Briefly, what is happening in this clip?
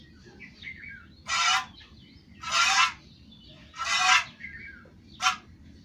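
Milk squirting into a pail as a cow is hand-milked with one hand.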